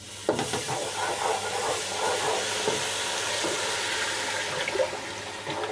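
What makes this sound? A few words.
milk sizzling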